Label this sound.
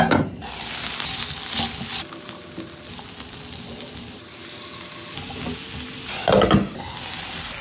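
frying pan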